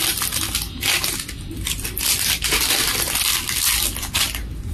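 Plastic packaging crinkling and rustling in quick irregular bursts as it is handled, stopping about four and a half seconds in.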